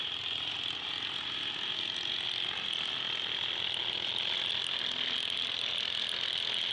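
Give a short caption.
Racing kart engines running at high revs around the track, a steady high-pitched buzz with a low rumble beneath.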